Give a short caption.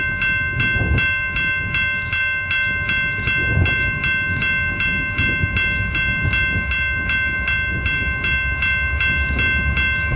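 Railroad grade-crossing bell ringing with rapid, even strikes while the signals are active for an approaching train.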